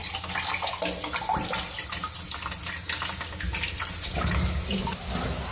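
Water trickling and splashing out of the open bottom of a chrome sink P-trap into a bucket of water below, as a clog of hair is pulled from the trap.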